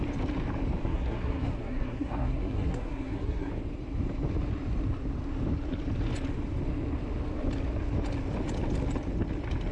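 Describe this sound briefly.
Mountain bike riding fast down a dirt singletrack: a steady rumble of knobby tyres on the dirt and rattle of the bike, with wind rushing over the microphone and a few sharp clicks and knocks from the trail.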